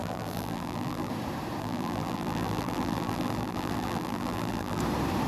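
Steady rushing of a shallow river flowing over stones, a little louder from about two seconds in.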